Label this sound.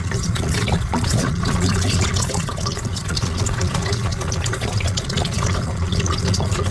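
faucet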